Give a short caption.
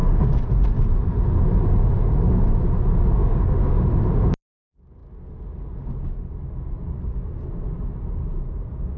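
Steady road and engine rumble inside a moving car's cabin.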